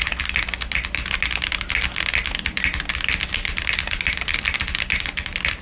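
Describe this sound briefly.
Continuous typing on a Zoom65 V2.5 mechanical keyboard built with a polycarbonate plate, PCB and case foam, hand-lubed Iced Latte linear switches and GMK keycaps: a dense, even run of keystroke clacks. The alphas have a slightly flat tone, typical of a polycarbonate plate.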